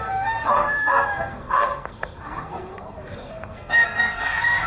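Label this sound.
rooster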